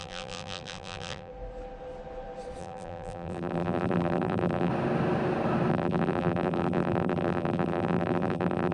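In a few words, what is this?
milling machine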